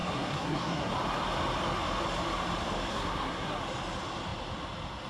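Two coupled Class 156 diesel multiple units running past, a steady rumble of their underfloor diesel engines and wheels on the rails that slowly fades as the train draws away.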